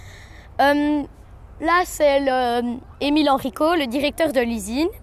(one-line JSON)
{"title": "Court-St.-Étienne, Belgique - The monument", "date": "2015-05-24 16:50:00", "description": "On this place, there's a monument. A eight years child is explaining what is this monument. It's quite difficult for her.", "latitude": "50.65", "longitude": "4.57", "altitude": "61", "timezone": "Europe/Brussels"}